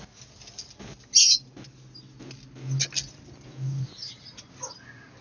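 Pigeons cooing in a loft, low swells about two and a half and three and a half seconds in, with a few high bird chirps. A short, sharp noise about a second in is the loudest sound.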